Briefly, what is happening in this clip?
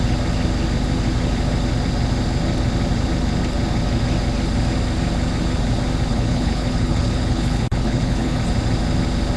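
Vehicle engine running steadily: an even, unchanging hum.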